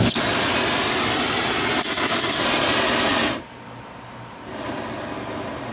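Oxyacetylene torch with a brazing tip being lit on acetylene alone: a click and a sharp pop as it catches, then a steady rushing flame. The rush cuts off suddenly about three and a half seconds in and comes back softer about a second later.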